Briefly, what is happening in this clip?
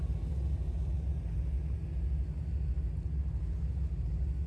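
Catamaran ferry's engines running under way with a steady deep rumble, its stern water jets churning the water.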